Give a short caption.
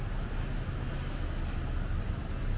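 City road traffic: a steady, low rumble of passing vehicles' engines and tyres, with no single vehicle standing out.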